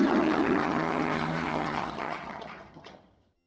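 Audience applause, fading away over about three seconds and cut off suddenly.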